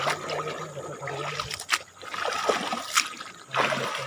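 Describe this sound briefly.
Water sloshing and swishing around legs wading knee-deep through a stream, in irregular strides.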